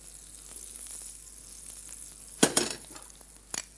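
Butter and oil sizzling faintly as they heat in a steel pan, with a few sharp knocks of utensils on the hob about two and a half seconds in and another near the end.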